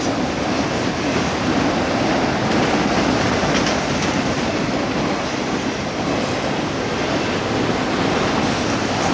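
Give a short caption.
Freight train of enclosed autorack cars rolling past: a steady rumble of steel wheels on rail. Brief high wheel squeaks come now and then.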